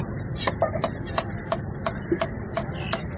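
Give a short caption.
A cleaver chopping a fish fillet into chunks on a wooden log block.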